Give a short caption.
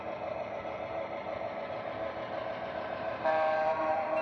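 Onboard sound system of an MTH Premier O-gauge New York Central E8 diesel model running: a steady recorded diesel engine drone.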